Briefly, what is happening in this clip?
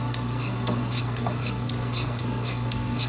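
Milking machine running on a cow.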